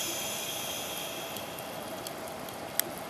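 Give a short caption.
A scuba diver breathing through a regulator, heard underwater.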